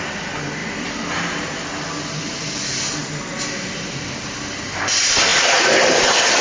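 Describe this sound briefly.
Hypertherm MAXPRO200 plasma torch cutting 12 mm steel at 200 amps on oxygen over a water table: a loud, steady hiss of the plasma arc.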